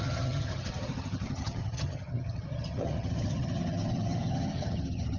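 An engine running with a steady, even throb, growing louder from about three seconds in, with one sharp knock near the middle.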